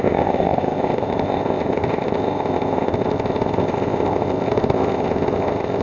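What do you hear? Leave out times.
1973 Homelite Super XL Auto two-stroke chainsaw running steadily, most likely at idle.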